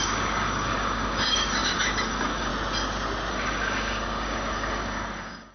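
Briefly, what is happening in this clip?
A Class 43 HST running out of the station over curved track.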